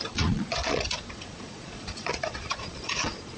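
A few faint, scattered clicks and taps of fingers handling a hand-held metal rawhide lace cutter and its freshly cut strip.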